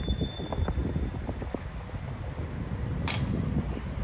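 Heavy wooden Evzone clogs (tsarouchia) clacking on marble paving: a run of light taps in the first second, then one sharp clack about three-quarters of the way through, over a steady low rumble.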